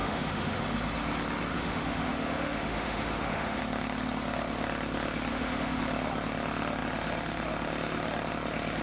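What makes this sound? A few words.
aircraft engine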